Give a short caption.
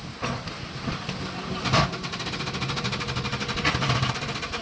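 Hydraulic crawler excavators working: diesel engines running under load with a steady hiss, and irregular sharp clanks and knocks of steel buckets and tracks against rock.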